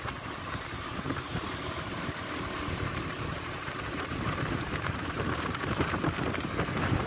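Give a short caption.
Wind rushing over the microphone with road and traffic noise from a moving vehicle, steady with small swells.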